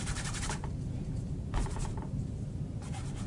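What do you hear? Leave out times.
Bristle brush scrubbing oil paint onto canvas in quick back-and-forth strokes.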